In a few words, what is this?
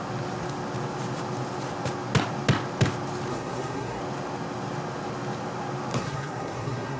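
camping chair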